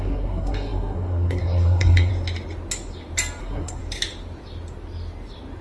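Small metal carburetor parts clicking and clinking as they are handled and fitted, about eight separate sharp ticks spread over several seconds, over a low hum that swells about two seconds in.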